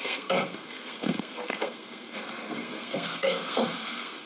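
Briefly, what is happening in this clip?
Scattered knocks and clinks of cookware being handled.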